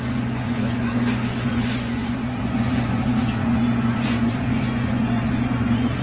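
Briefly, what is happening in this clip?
Steady low mechanical hum from a kitchen machine, with faint rustling as ground split-pea dhal filling is tossed by hand in a large steel bowl.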